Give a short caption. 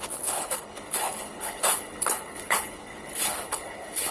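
Chef's knife slicing bell pepper into strips on a bamboo cutting board.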